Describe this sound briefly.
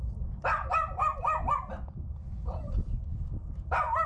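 A dog barking repeatedly in runs of several barks, over a steady low hum.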